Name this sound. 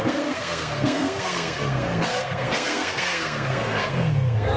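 car engine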